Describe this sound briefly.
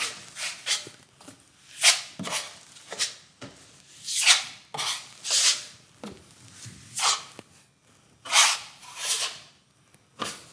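Steel plastering trowel spreading wet joint compound over a plasterboard patch.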